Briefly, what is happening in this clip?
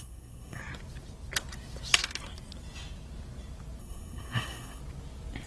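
A few sharp plastic clicks and taps from handling Snap Circuits pieces close to the phone's microphone, over a low steady hum.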